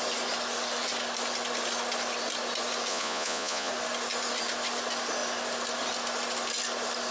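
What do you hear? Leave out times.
Tin snips cutting a circle out of a copper sheet.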